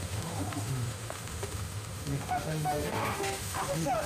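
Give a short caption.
Sliced bitter gourd tipped into onions frying in hot oil in a metal kadai, sizzling as a ladle stirs it and scrapes against the pan.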